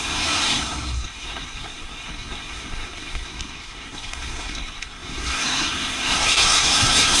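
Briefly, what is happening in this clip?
200 cc quad bike engine running as it rides over a snowy track, with a low rumble underneath.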